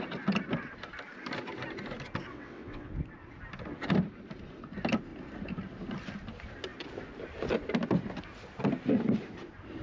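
Clicks and knocks of a plastic Systainer-type chainsaw storage case being handled. The loudest knock comes about four seconds in, with a cluster of clicks near the end.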